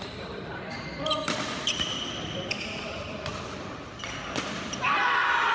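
Badminton rally: rackets strike the shuttlecock about half a dozen times, with short high squeaks of court shoes on the floor. A burst of loud voices comes near the end as the rally ends.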